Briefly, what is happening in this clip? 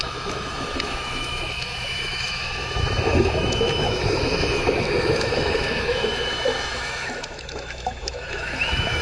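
Underwater sound of a scuba diver breathing on a regulator.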